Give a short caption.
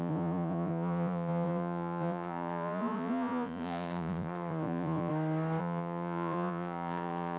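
Mazda RX-7 FC's two-rotor 13B rotary engine heard from inside the cabin, revving up and down again and again through a drift run.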